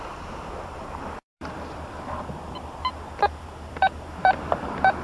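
Quest Q40 metal detector giving short, high beeps about twice a second as its coil is swept back and forth over the sand: the target tone for a buried object under the coil. Before the beeps there is only a faint background hiss.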